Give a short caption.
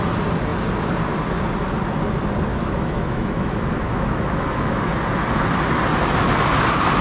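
Road traffic.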